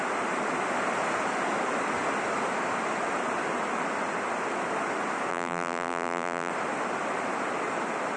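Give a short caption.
Heavy rain falling steadily and drumming on a roof, an even hiss of water with no let-up.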